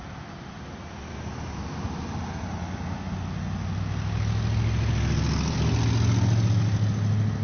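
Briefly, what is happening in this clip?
A motor vehicle driving past.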